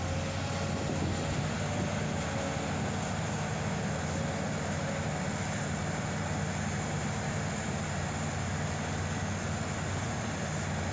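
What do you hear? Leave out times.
Heavy diesel machinery running steadily: a wheeled excavator and a potato loading and cleaning machine with its elevator conveyor, as starch potatoes are loaded.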